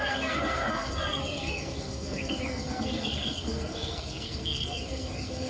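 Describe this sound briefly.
Morning bird chorus: many small birds chirping over a steady high insect trill.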